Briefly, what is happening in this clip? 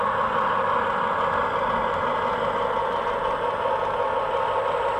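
00 gauge model two-car diesel multiple unit running along the platform, with a steady diesel engine sound.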